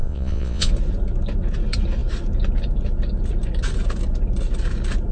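A person chewing and biting fried chicken close to the microphone, with a few sharp crunches and mouth clicks over a steady low hum.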